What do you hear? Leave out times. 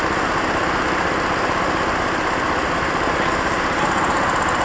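Go-kart engine running under load as the kart laps the track, heard close from a camera mounted on the kart.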